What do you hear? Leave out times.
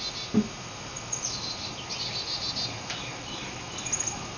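Outdoor summer ambience.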